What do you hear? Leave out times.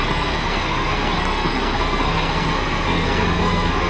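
Diesel engine of a Zoomlion QAY200 mobile crane running steadily as the crane drives slowly up onto a low loader trailer.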